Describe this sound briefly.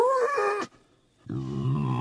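Wild boar calling.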